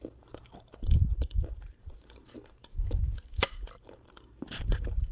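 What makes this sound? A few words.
chewing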